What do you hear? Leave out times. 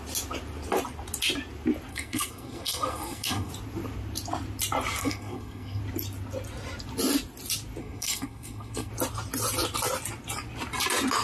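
Close eating sounds of people eating rice and curry by hand: irregular wet clicks of chewing and lip-smacking, with occasional clinks of a fork and fingers against plates.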